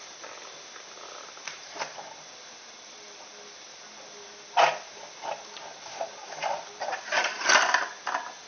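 Hands handling a small model car built on a DVD drive's metal case with CD wheels and stick axles while a rubber band is fitted round the back axle: a sharp click about halfway, then a run of light clicks, knocks and rustles, busiest near the end.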